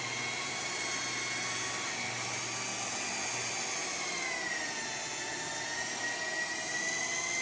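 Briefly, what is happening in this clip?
Handheld electric rotary polisher running with its buffing pad on car paintwork, machine-polishing the paint. It gives a steady motor whine whose pitch drifts slowly up and down.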